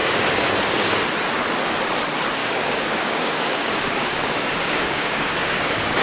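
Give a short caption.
Steady rushing noise that steps louder or quieter at several abrupt cuts.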